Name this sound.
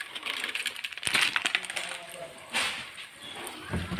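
popcorn kernels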